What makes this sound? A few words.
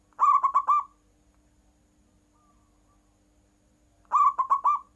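dove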